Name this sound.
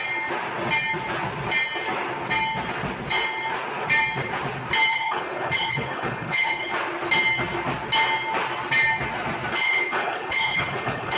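drums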